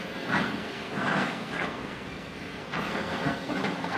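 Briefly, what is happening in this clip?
Kobelco 200-class hydraulic excavator raking its bucket teeth against a rock cliff face.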